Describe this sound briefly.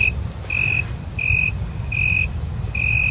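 Insects calling in a forest.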